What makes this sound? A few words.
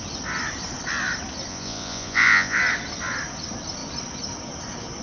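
bird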